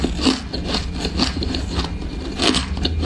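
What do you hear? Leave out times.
Crunching bites and chewing of soft, frosty ice: a continuous dense crackle of many small crunches, with a steady low hum underneath.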